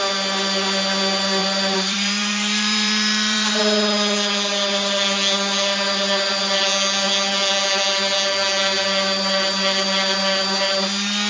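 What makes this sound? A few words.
orbital sander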